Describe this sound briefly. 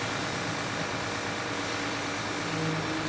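Heavy construction machinery engines running steadily, with a steady mechanical drone and noise.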